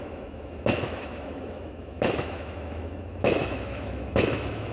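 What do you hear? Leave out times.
Fireworks going off.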